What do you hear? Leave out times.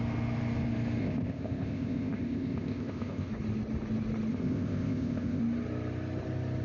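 Motorboat engine running under way, over a steady rush of water and wind.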